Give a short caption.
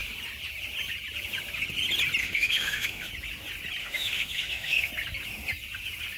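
A large flock of chickens calling without a break: a dense chorus of high-pitched calls.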